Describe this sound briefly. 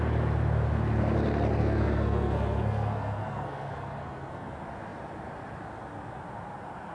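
A road vehicle passing by.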